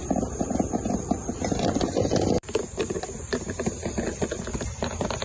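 Wooden hand churner (madhani) twirled between the palms in a steel pot of yogurt and milk, churning lassi: a fast, irregular clicking and knocking of wood against metal, broken off briefly about two and a half seconds in.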